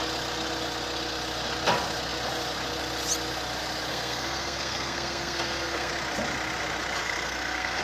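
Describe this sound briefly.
Excavator engine running steadily.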